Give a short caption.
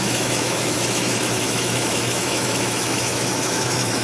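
CNC wire-cut EDM machine running and cutting, with sparks at the wire and coolant flowing.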